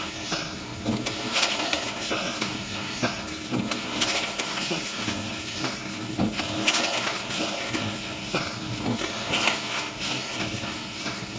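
Automatic multi-lane stick bag packing machine running in its repeating cycle. A sharp clattering burst comes about every two and a half seconds, with lighter clicks and knocks in between.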